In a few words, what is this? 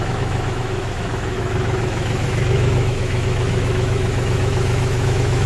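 tractor engine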